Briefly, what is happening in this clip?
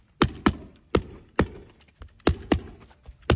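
Hammer tacker driving galvanised staples into roofing shingles.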